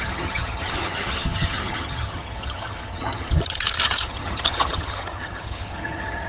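Wind rumbling on the microphone over a faint steady hum from nearby construction machinery. About three and a half seconds in comes a loud, harsh burst of noise lasting about half a second.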